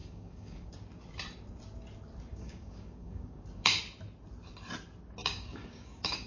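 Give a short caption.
Cutlery clinking and scraping against plates during a meal: a scatter of sharp clinks.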